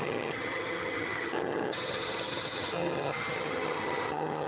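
Cordless drill-driver whining as it drives long assembly screws into the panels of an IKEA Kallax shelf, in several back-to-back stretches that shift suddenly in pitch and load.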